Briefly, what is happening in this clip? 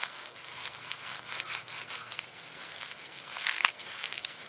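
Dry white birch bark crushed and rubbed between the palms, shredding it into fluffy tinder.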